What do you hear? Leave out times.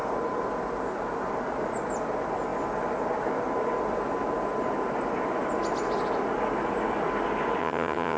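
Distant DB Class 233 'Ludmilla' diesel locomotive approaching with a freight train, a steady drone with a thin even tone over it that grows slowly louder.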